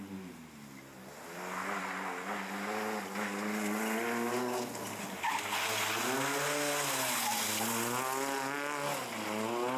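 A Nissan Sunny rally car's engine revving hard, its pitch rising and falling repeatedly as the driver lifts and accelerates, growing louder as the car approaches. Tyre noise from the loose, gritty surface comes over it as the car corners.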